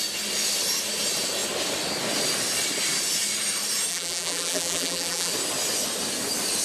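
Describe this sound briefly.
Two GE AC4400CWM diesel-electric locomotives approach and pass under power, getting louder.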